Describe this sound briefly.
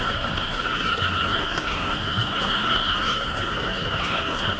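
Dense chorus of frogs calling steadily after rain, a continuous massed trilling.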